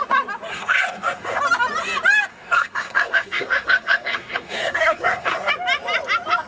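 Several people laughing hard and without a break, in quick repeated 'ha-ha' pulses, with a brief pause about two and a half seconds in.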